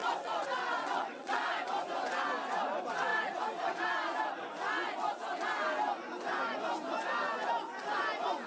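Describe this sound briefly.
Crowd of protesters chanting and shouting in unison, many voices at once, loud and unbroken.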